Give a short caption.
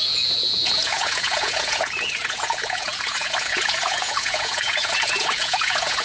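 Water from a garden hose running and splashing into a basin, steady and continuous.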